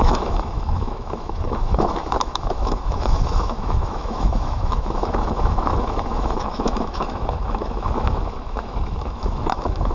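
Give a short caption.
Enduro mountain bike descending a rough dirt singletrack: tyres rolling over dirt and stones, with frequent knocks and rattles from the bike over bumps.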